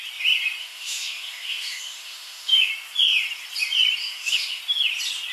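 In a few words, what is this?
bird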